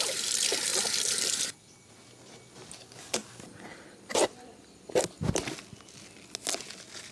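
A stream of running water splashing over a whole ash gourd as it is rubbed clean by hand. The splashing cuts off suddenly after about a second and a half and is followed by a handful of separate sharp knocks and taps.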